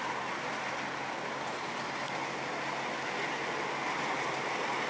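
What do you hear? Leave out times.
Miniature ride-on park train running along its track, heard from one of its cars.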